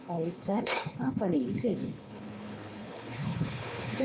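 A woman's voice speaking, with one sharp clink of steel kitchenware about a second in, then a low steady hum for about a second.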